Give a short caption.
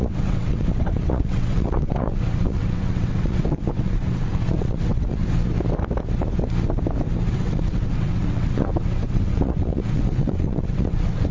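Ferry's engine running with a steady low drone, with wind buffeting the microphone over it.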